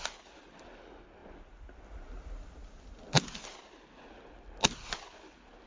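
Three gunshots fired during a wild boar hunt, a second apart and then a second and a half apart. The middle shot is the loudest, and the first and last are each followed quickly by a fainter crack.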